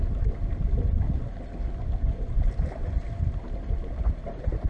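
Wind buffeting the microphone on a small boat on open water: a low rumble with irregular thumps, and a faint steady hum underneath.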